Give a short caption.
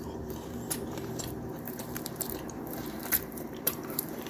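Close-up chewing and crunching of crisp pan-fried galunggong (round scad).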